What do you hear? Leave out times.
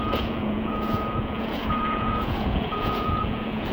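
Vehicle reversing alarm beeping.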